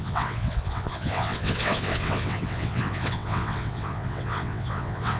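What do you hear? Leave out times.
Two dogs, one of them a Doberman, play-chasing and wrestling on grass: quick, irregular thuds and scuffles of paws and bodies, with a steady low hum underneath.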